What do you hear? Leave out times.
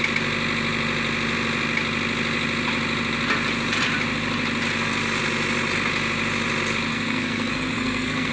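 Ford 6550 backhoe loader's diesel engine running steadily under work.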